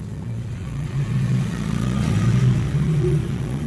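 A motor engine running, growing louder towards the middle and then fading, its pitch stepping down a little about halfway through, like a vehicle passing by.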